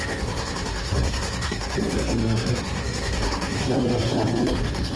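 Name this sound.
handling noise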